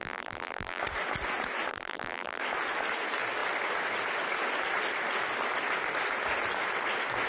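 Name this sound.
applause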